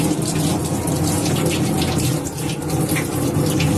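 Running water: a steady, splashing hiss with small crackles through it.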